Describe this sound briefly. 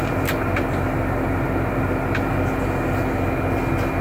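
Steady low hum inside a Toyota car's cabin, its engine running while it creeps and idles in traffic at a red light, with a few faint clicks.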